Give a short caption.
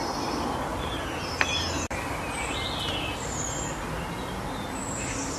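Small songbirds chirping and calling in many short phrases over a steady outdoor background hiss.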